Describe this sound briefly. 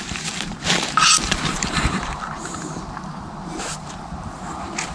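Footsteps and rustling through dry pine needles and twigs on a forest floor, with irregular crackles and snapping twigs.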